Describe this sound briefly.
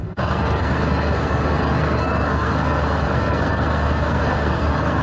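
Several parked fire engines with their engines running.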